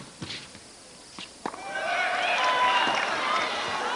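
A tennis ball struck sharply by rackets and bouncing on an indoor hard court, a few separate pops in the first second and a half. Then a spread of many voices from the spectators rises about halfway through.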